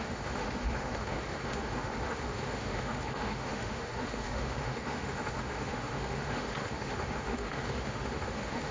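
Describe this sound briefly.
Cream sauce simmering steadily in a cast-iron skillet, with a few faint clicks as pieces of chicken thigh are set into the pan.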